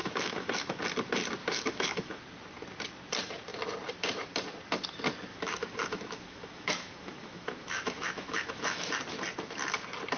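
A 90-degree screwdriver being turned in short strokes to drive Phillips screws through a plastic mud flap into a car's bumper, making rapid irregular clicking, with a couple of sharper clicks partway through.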